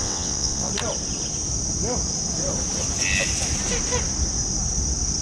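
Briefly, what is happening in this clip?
Steady high-pitched drone of insects, with low rumbling and a few soft thumps underneath.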